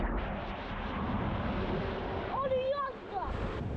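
Water rushing and splashing as a child slides down a plastic water slide and shoots out into the water. A child's high voice cries out briefly a little past halfway.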